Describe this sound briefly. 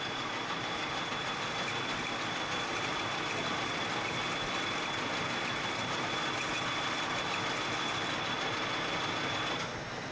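A 1940s engine lathe running as it cuts inside a brass pipe ring.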